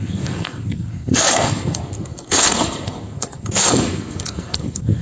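Three shotgun shots about a second and a quarter apart, each trailing off briefly.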